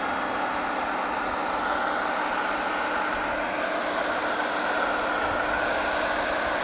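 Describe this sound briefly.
Pressure washer running while an Adam's Premium Foam Cannon, fitted with a 1.1 mm orifice, sprays foam in a steady hissing jet over a steady pump-motor hum.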